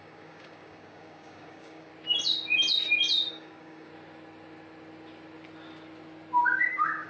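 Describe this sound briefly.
African grey parrot whistling.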